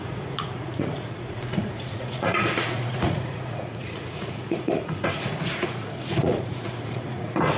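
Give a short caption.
Plastic spatula scraping and tapping in a stainless steel bowl of salt while salt is spooned into a small plastic bottle: irregular clicks and knocks throughout.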